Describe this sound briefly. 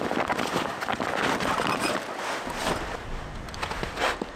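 A run of small clicks and rustles, like things being handled.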